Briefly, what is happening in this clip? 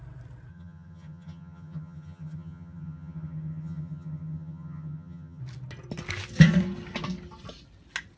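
Beef roast sizzling on a charcoal kettle grill, with steel tongs clicking and clinking against the grate and meat.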